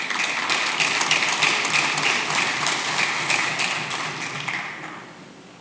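Applause from members of a legislative chamber: many hands clapping together, dying away about five seconds in.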